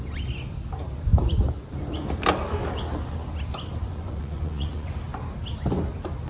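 Hardtail mountain bike riding over dirt: a low rumble of tyres and wind, with a couple of knocks from the trail. A short, high, falling chirp repeats about every half second to a second throughout.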